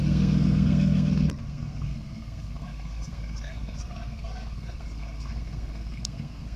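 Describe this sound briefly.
1988 Chevrolet Caprice Classic's V8 running without catalytic converters, a loud, steady low exhaust drone with a few brief dips as the car moves slowly.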